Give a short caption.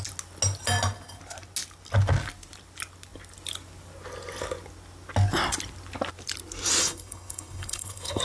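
Close-miked eating: spoonfuls of okroshka chewed and swallowed, with a metal spoon clicking against a glass bowl now and then. Sharp clicks and mouth sounds come scattered throughout, over a faint steady low hum.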